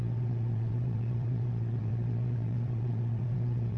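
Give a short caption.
A steady low hum with a faint even hiss, unchanging throughout: room tone.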